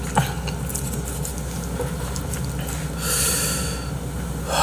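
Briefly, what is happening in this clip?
A man eating a bowl of haejangguk with chopsticks.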